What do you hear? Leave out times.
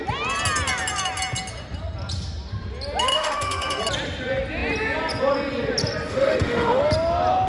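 Basketball game sound in a gym: many short sneaker squeaks on the wooden court, a basketball bouncing, and voices of players and spectators.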